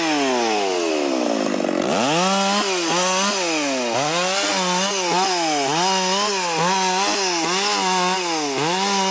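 A Stihl 660 two-stroke chainsaw cutting branches. In the first two seconds the engine winds down, then it revs back up to full speed and keeps dipping under load and recovering, about twice a second, as the chain bites through the limbs.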